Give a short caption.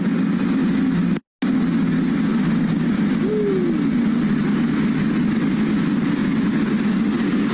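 Steady loud drone of a small propeller plane's engines, heard from inside the cabin.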